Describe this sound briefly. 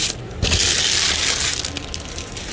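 Cardboard box flaps and plastic produce packaging rustling and crinkling as a produce delivery box is handled and opened.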